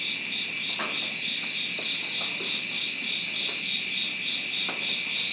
Soundscapes > Nature
250728 014430 PH Insects chirping in the night
Insects (mostly crickets) chirping in the night. Pay attention to the change in the frequency of the chirp at #1:18 and #1:30. Quite amazing... Recorded from the window of a house located in the surroundings of Santa Rosa (Baco, Oriental Mindoro, Philippines)during July 2025, with a Zoom H5studio (built-in XY microphones). Fade in/out and high pass filter at 180Hz -48dB/oct applied in Audacity.
ambience, atmosphere, calm, chirp, chirping, chirrup, countryside, crickets, drops, field-recording, insects, nature, night, Philippines, rain, relaxing, Santa-Rosa, soundscape